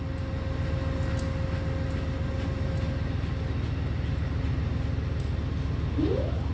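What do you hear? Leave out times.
Steady low rumble of a running vehicle.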